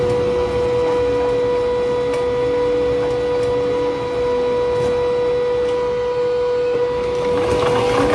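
Steady high-pitched electric whine, then a 3D-printed model roller coaster's train rolling in on its plastic track, its wheels rattling louder and louder over the last two seconds.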